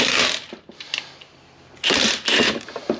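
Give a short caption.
Impact wrench hammering in several bursts.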